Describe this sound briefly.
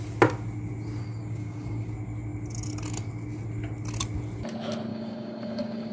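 Fabric scissors snipping through cloth: a few short, sharp snips as the corners of a sewn seam are trimmed.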